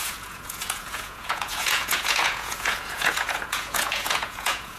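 Thin plastic bag crinkling and folded paper sheets rustling as they are handled and unfolded by hand, with a run of sharp crackles from about a second in.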